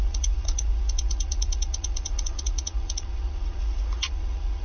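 A low, steady sine test tone from subwoofers, with a quick run of light clicks, about seven a second, for some three seconds, and one more click near the end.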